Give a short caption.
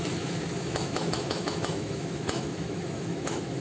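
Diced onion, carrot and tomato sizzling in oil in a black wok, with a spatula stirring and scraping against the pan.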